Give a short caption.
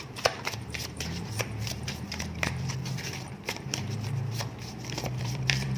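Oracle cards being shuffled and drawn by hand: a long run of quick, irregular light clicks and flicks of card stock.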